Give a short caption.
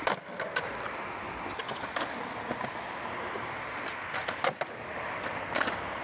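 Skateboard wheels rolling on concrete.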